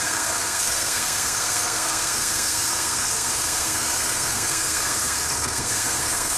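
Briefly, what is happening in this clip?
Belt grinder running, its abrasive belt grinding the steel jaw of a pair of limb clippers to sharpen it.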